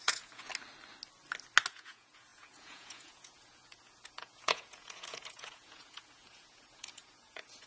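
Light clicks and taps of hand work on an opened MacBook Pro: a plastic screw tray being set down and a small screwdriver and parts being handled. A few sharper clicks stand out, the loudest about two seconds in.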